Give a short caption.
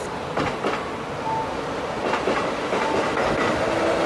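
Kintetsu electric limited express train running through the station: its wheels clack over the rail joints, faster and louder as it comes closer, over a building rumble and a steady hum from the train.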